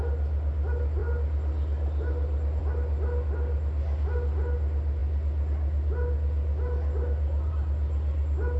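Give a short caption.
Diesel locomotive engine idling with a steady low drone.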